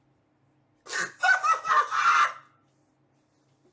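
A man's loud, high-pitched laugh in several quick, cracking bursts, starting about a second in and lasting about a second and a half.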